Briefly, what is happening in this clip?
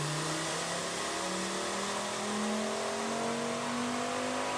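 Turbocharged VW 07K 2.5-litre five-cylinder (Garrett G25-660 turbo) in a Porsche 944 making a wide-open-throttle dyno pull with 5 degrees of variable valve timing.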